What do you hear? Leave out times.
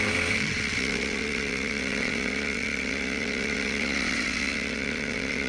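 Dirt bike engine running under load, revs rising and falling.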